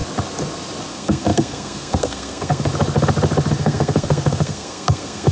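Computer keyboard keystrokes: scattered single key clicks, with a quick run of rapid taps in the middle.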